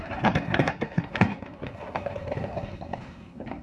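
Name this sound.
water tap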